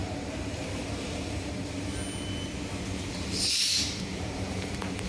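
A steady low mechanical hum, with one short, loud hiss about three and a half seconds in.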